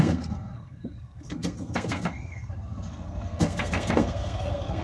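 Scattered light clicks and taps of a soldering iron and tools working the solder off the pins of a memory IC on a CRT TV's circuit board, over a low steady hum. A motor engine's steady drone comes in about halfway through.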